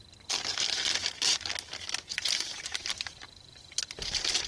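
Plastic postal mailer bag crinkling and rustling in irregular bursts as it is handled and pulled open, with a brief lull about three seconds in.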